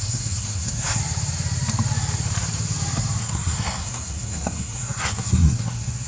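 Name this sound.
ambience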